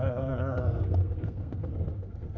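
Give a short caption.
Forklift running as heard from the driver's seat: a steady low rumble with frequent rattles and clatter from the cab and mast.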